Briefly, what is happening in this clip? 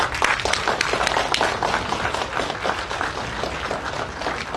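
Audience applauding.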